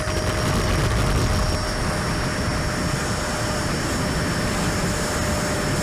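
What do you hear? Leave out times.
Electric ducted fan of a Freewing T-33 Shooting Star RC jet spooling up to full throttle for takeoff.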